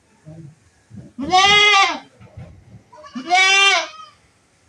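Goat bleating twice, about two seconds apart. Each call lasts under a second and arches up then down in pitch.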